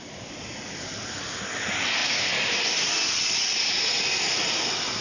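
Northern Class 155 two-car diesel multiple unit passing close by: its underfloor diesel engines and wheels on the rails grow louder, jump up about two seconds in, and stay loud, with a steady whine over the running noise, as the coaches go past.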